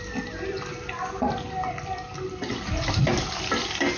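Chopped onions going into hot oil in a steel pot, sizzling steadily, with a few sharp knocks of the plate and spoon against the pot as they are tipped in and stirred.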